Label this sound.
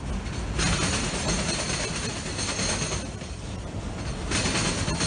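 freight train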